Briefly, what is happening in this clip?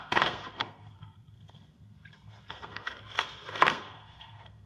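Cardboard packaging being worked open by hand.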